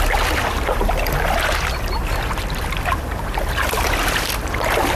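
Water splashing and trickling around a kayak from paddle strokes, in short irregular splashes over a low steady rumble.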